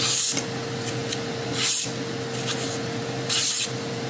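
Chef's knife slicing through a strip of paper three times, each cut a short hiss about a second and a half apart, over a faint steady hum. It is a paper-slicing test of how sharp the edge is.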